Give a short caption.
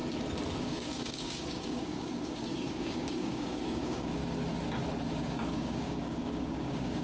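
Garlic and cumin seeds sizzling steadily in hot oil in a small frying pan, the tempering (chhownk) for dhal.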